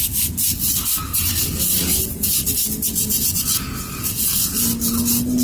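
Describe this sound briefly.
Nitrile-gloved hands rubbing boiled linseed oil into a wooden mulberry mallet, a soft, irregular rubbing of glove on oiled wood.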